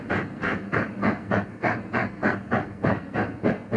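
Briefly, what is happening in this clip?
Steam freight train passing.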